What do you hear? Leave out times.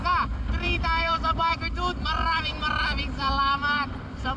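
High-pitched voices in quick, pitched phrases, with no clear words, over a steady low rumble of wind on the microphone of a moving bicycle.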